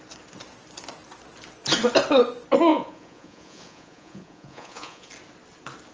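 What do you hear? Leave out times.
A woman coughing.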